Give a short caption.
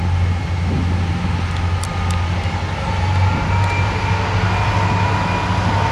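EMD diesel locomotives of a freight train working hard as they pass.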